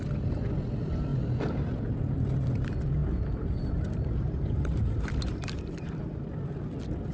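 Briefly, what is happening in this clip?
Hands squeezing and crumbling wet, gritty sand blocks and sand balls in a plastic basin.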